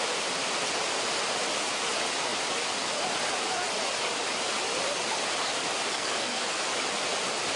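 Waterfall cascading onto rocks and into a pool: a steady, loud rushing of water with a hiss that reaches high up and never lets up.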